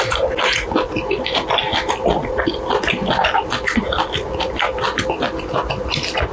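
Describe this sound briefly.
Close-miked chewing of a mouthful of kimchi-braised saury: many small, irregular wet clicks and smacks of the mouth.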